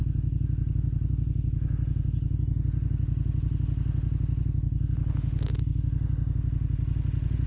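Motorcycle engine idling steadily with a fast, even pulse while the bike stands still.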